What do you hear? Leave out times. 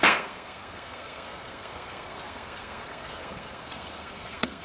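After a brief silence, sharp single hammer knocks come at irregular intervals over a steady outdoor hiss.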